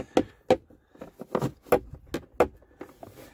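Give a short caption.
Socket wrench ratcheting in short strokes as it backs out the blend door actuator's top mounting bolt: a run of irregular sharp clicks and knocks, some in quick clusters.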